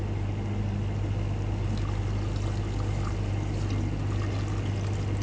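Chicken stock poured steadily from a measuring jug into a stainless steel pot of sautéed carrots, over a steady low hum.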